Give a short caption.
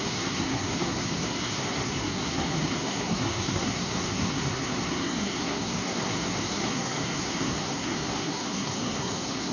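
Water pouring over the crest of an overflowing check dam weir and churning in the pool below: a steady, even rushing sound.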